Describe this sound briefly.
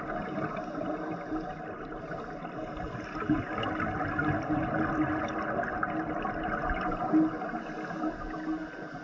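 Underwater sound of a diver breathing through a scuba regulator.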